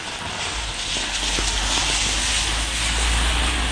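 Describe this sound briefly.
Car tyres hissing on a rain-soaked road, swelling and fading as several vehicles pass one after another over a steady rain wash. A low rumble runs under the last pass.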